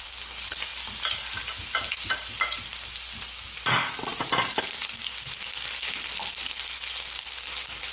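Diced onion sizzling in hot oil in a frying pan, stir-fried fast on high heat to drive the moisture out. A spatula scrapes and clicks against the pan, with one loud knock about four seconds in.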